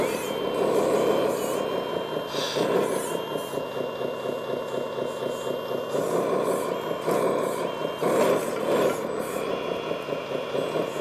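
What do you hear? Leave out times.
Radio-controlled hydraulic wheel loader at work: a continuous motor whine that rises and falls in pitch as it drives and works its arm.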